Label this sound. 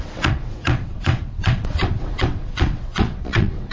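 hammer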